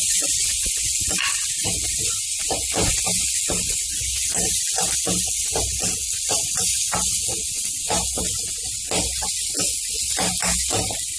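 Chopped onions and green chillies sizzling in hot oil in a stainless steel kadai, a steady high hiss, with frequent short clicks and taps as a steel spoon stirs them against the pan. The onions are being fried toward golden brown.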